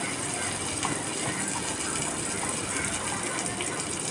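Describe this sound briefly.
Masala-coated prawns sizzling in hot oil.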